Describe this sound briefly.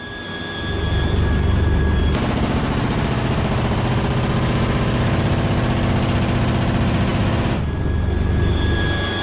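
GAU-21 .50-calibre machine guns firing long, continuous bursts from a CH-53K King Stallion helicopter.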